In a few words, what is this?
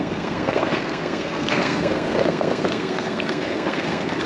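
creek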